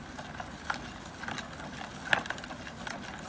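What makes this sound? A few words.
spoon stirring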